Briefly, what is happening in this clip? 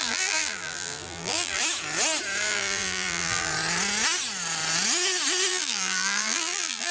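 Nitro RC monster truck's OFNA .28 two-stroke glow engine with a tuned pipe, revving up and down over and over, its pitch rising and falling with the throttle as the truck is driven.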